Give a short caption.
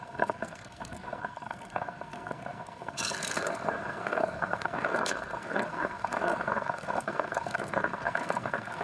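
Hand-turned stone quern grinding dried beans.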